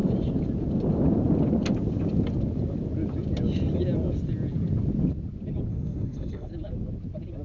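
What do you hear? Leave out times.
Wind buffeting the microphone on a small open fishing boat on a lake.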